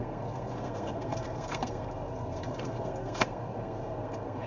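A few sharp clicks and crunches of eating fried chicken, about four over a few seconds, over a steady low hum in a car's cabin.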